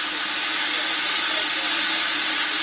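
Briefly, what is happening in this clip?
Narrow-gauge steam locomotive giving off a steady, loud hiss of steam as it runs along the line.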